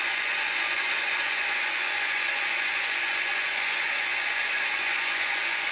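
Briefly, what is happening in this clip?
Kitchen tap running steadily into the sink as thistle roots are rinsed under the stream.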